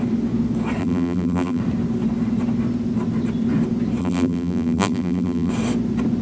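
Flexible 14k gold nib of a vintage Waterman 754 fountain pen scratching across Rhodia paper in short, uneven strokes as cursive script is written, over a steady low hum.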